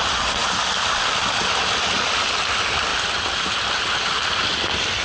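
A small stream splashing steadily over a low rocky drop, a little waterfall.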